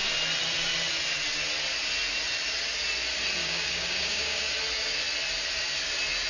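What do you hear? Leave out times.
J Perkins Twister toy quadcopter hovering, its four small electric motors and propellers giving a steady, high-pitched buzzing whine.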